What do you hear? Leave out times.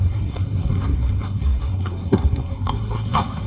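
Close-miked eating: steady chewing and crunching of crunchy food.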